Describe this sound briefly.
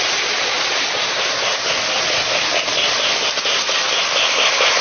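Lionel O-gauge model passenger train running on FasTrack.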